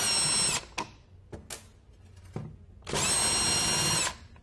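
Cordless drill/driver backing out the mounting screws of a wall light switch: two steady motor whines about a second long each, the first stopping under a second in and the second starting about three seconds in, with a few light clicks between.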